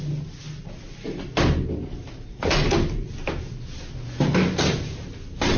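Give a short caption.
Repeated bangs and scraping on a lift floor as a man strikes at it with a hand tool: about eight sharp knocks at irregular intervals, with rough scraping between them.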